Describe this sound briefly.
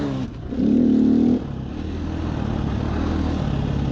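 KTM EXC enduro motorcycle engine ridden hard on a snowy track, its pitch repeatedly climbing under acceleration and dropping through gear changes and throttle-offs.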